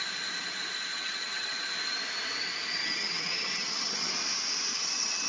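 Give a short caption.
T-38 Talon's twin J85 turbojets heard from the cockpit: a steady, high-pitched whine over a rushing roar.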